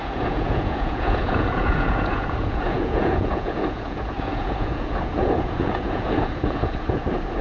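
Wind buffeting the microphone and water rushing past the hull of an RS600FF sailing dinghy as it picks up speed to about 13 knots. The sound is a steady, noisy rumble and hiss with no engine.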